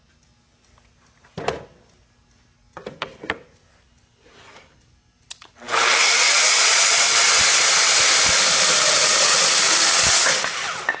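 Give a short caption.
Corded Makita electric chainsaw, guided on a sliding mill, cutting through a timber beam.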